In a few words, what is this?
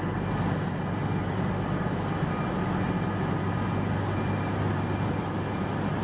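diesel train engine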